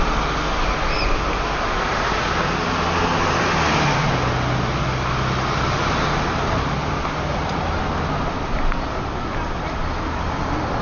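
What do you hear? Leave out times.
Street traffic with a motor vehicle passing.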